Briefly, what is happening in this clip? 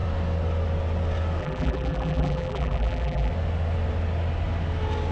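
Bobcat S250 skid-steer loader's diesel engine running steadily while the machine pushes snow, heard from inside the cab.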